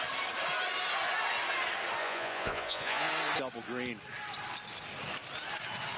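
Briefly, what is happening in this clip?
Game sound from a college basketball arena: a basketball bouncing on the hardwood court over a steady crowd murmur, with voices.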